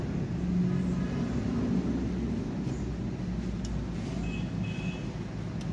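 Steady low background rumble, with a few light clicks from handling the MIG welder's wire-feed mechanism.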